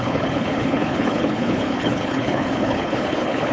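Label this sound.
lathe drilling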